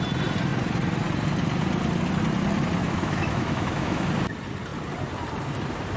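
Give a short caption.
Road traffic noise: a steady rumble of passing vehicles on the street.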